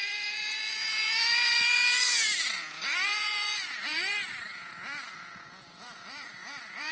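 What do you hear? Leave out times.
Redcat Aftershock 3.5 RC truck's small carbureted nitro engine revving up and down as it is driven, its pitch rising and falling with the throttle.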